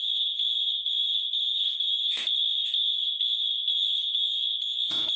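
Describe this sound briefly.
Wheelock MT and Wheelock RS fire alarm horn strobes sounding a loud, high-pitched horn tone, the MT set to March Time horn, after a pull station was pulled.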